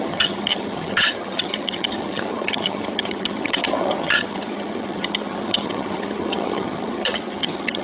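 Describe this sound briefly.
Irregular small clicks and taps, a couple of dozen of them, scattered unevenly over a steady low hum, with no ringing from the phone's bell gongs.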